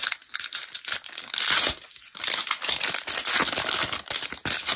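A Panini Top Class 2024 trading-card pack wrapper being torn open and crinkled by hand, in an irregular string of rips and crackles.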